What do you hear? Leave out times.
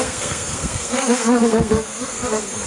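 Honeybees buzzing around a traditional basket hive as it is worked for harvest.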